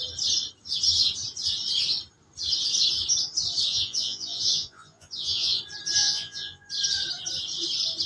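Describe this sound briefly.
Dawn chorus of many small birds chirping densely in rapid, overlapping bouts.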